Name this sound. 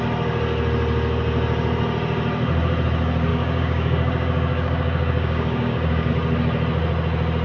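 excavator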